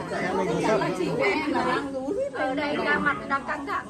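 People talking: indistinct, overlapping chatter of several voices.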